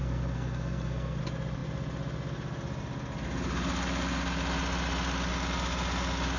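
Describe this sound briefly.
Perkins diesel engine of a 50 kW generator running steadily inside its sound-attenuated enclosure.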